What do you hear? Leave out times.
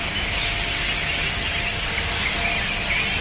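Single-disc floor scrubbing machine running steadily, its rotating brush scrubbing a wet, soapy stone floor: an even hiss with a faint motor hum beneath.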